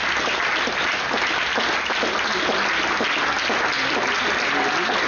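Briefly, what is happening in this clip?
Audience applauding steadily after a dance performance.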